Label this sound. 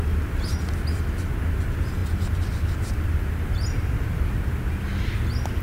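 fly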